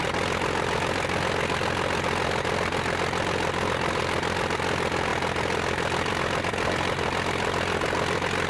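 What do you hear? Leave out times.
The V12 piston engine of a Messerschmitt Bf 109-type fighter, running loud and steady at ground idle.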